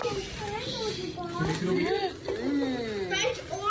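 Young children's voices chattering and exclaiming, not as clear words, with a single sharp click just after the start.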